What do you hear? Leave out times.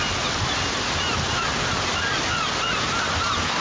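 Outdoor ambience: a steady rushing hiss with a run of short, repeated bird chirps over it.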